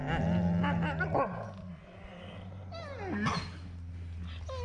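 Huskies and malamutes growling and yowling at each other, a wavering drawn-out growl first, then high yelps that slide down in pitch about three and a half seconds in and again near the end.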